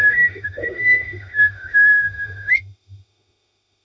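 Whistling: one long, slightly wavering high note over a low hum, cut off by a sharp click about two and a half seconds in.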